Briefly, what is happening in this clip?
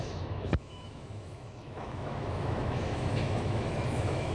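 Bus running along the road, heard from on board.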